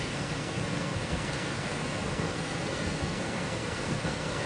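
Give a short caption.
R160 subway car running on the rails, heard from inside the car: a steady rumble of wheels and car body.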